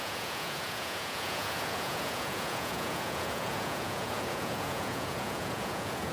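SpaceX Starship SN10's three Raptor engines firing just after liftoff: a loud, steady rush of noise that swells slightly about a second in.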